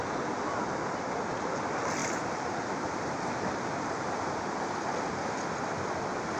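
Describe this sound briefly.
Steady rush of river water flowing over rocks, an even, unbroken sound.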